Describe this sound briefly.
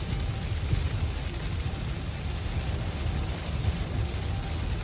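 Heavy rain hitting a car's roof and windshield, heard from inside the cabin, over the steady low rumble of tyres on a wet highway.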